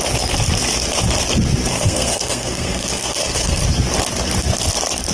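Plastic courier pouch and inner plastic wrapping crinkling and rustling in irregular crackles as they are pulled open by hand.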